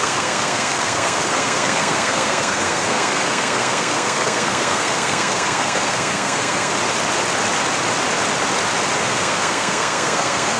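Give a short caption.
Mountain stream rushing and splashing over boulders in a steady, even rush of white water.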